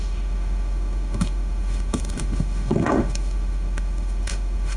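Hobby craft knife slitting and scraping the thin cellophane wrapper on a block of polymer clay, with scattered light clicks and scratches. One louder thump comes about three seconds in.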